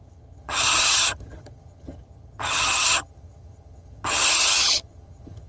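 Barn owl giving three harsh hissing screeches, each under a second long, about a second and a half apart, with a couple of faint knocks in between.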